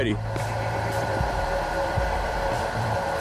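A Benelli Nova 12-gauge pump-action shotgun fires a single solid brass slug: one sharp, loud report about three seconds in.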